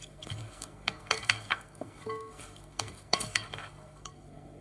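A black plastic spoon stirring raw chicken wings in egg-white and starch marinade in a glass mixing bowl, with irregular clinks and knocks against the glass. The stirring stops after about four seconds.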